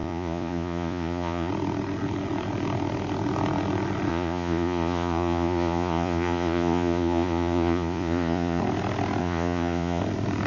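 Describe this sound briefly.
Light helicopter hovering close by.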